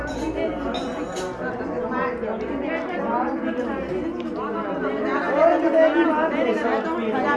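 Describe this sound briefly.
Several women talking over one another in lively overlapping chatter.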